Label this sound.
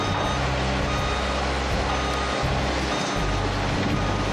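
reversing alarm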